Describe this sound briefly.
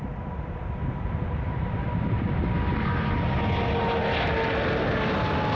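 KLM Boeing 777-300's twin jet engines at takeoff power as it lifts off and climbs out.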